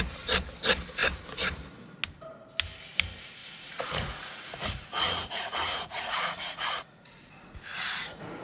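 Hand tools working a wooden shotgun stock: a quick run of rasping strokes, about three a second, then a few sharp taps of a mallet on a chisel about two seconds in, then longer scraping strokes and a last short rasp.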